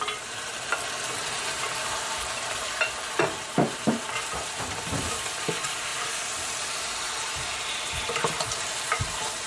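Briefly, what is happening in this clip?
Pre-boiled goat meat sizzling in hot oil in a stainless steel pot, sautéed with onion, ginger and garlic, while a spatula stirs it with frequent scrapes and knocks against the pot.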